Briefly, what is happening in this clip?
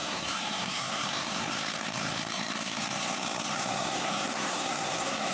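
Mahindra Arjun Nova 605 DI-i tractor's four-cylinder diesel engine running under load while driving a Maschio rotary tiller through dry soil. The sound fades as the tractor moves away across the field.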